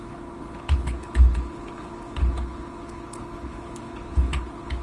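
Computer keyboard keys and a mouse button pressed, about half a dozen separate clicks with a dull thump each, at an uneven pace, over a faint steady electrical hum.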